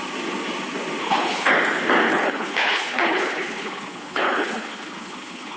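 A table tennis ball bouncing, about five or six sharp knocks at uneven intervals, each trailing off in an echo.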